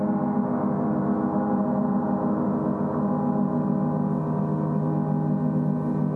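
Several gongs ringing together in a sustained wash of many overlapping tones, strongest and deepest in the low range, held steady with no separate strikes standing out.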